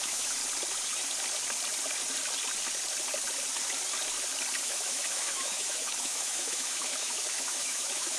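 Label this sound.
stream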